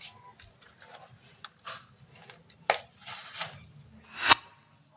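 Scattered light taps, clicks and scrapes of hands handling things at the drain hole. About four and a half seconds in, a louder rasping scrape swells and stops sharply.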